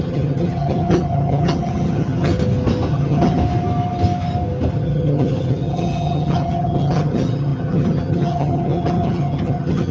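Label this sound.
train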